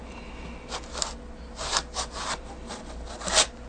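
A glass filter scraping against plastic as it is slid into the top slot of a 3D-printed matte box, in several short scrapes with the loudest near the end.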